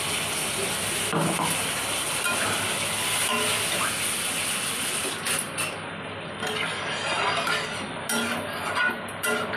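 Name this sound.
spatula stirring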